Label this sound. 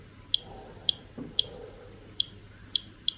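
Geiger counter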